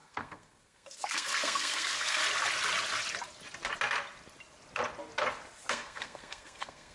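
Seed rinse water poured out of a plastic bucket into a sink, a rush of water lasting about two seconds. It is followed by several sharp knocks of the plastic bucket being handled, then water running into the bucket over a mesh bag of seeds near the end.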